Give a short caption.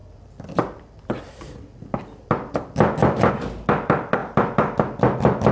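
Kitchen knife slicing an onion on a cutting board.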